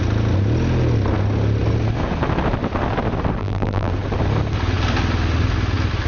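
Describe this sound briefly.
BMW R1200RT's flat-twin engine running under way, its pitch rising and falling several times as the bike speeds up and slows down.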